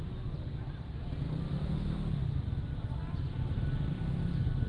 Ln., Zhongzheng Rd., Yuanlin City - Walking on the road
Walk through the market, Traffic sound, Selling voice
Yuanlin City, Changhua County, Taiwan, January 2017